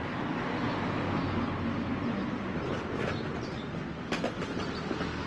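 Steady rumble of a vehicle engine with road noise, with a couple of sharp clicks about four seconds in.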